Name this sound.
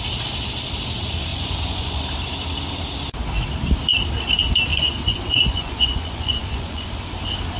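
ambience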